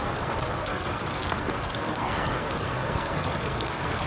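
Climbing quickdraws and carabiners clinking and clicking as they are handled, with a brief metallic ring about one and a half seconds in, over a steady background hiss.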